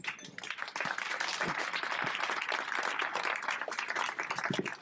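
Audience applauding, many hands clapping at once; it starts suddenly and swells within the first second.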